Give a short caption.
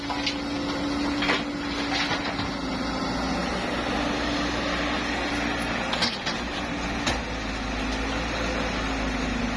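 Hydraulic excavator's diesel engine running under load, its note rising and falling as the hydraulics work, with a few sharp clanks and knocks of the bucket and rock scattered through.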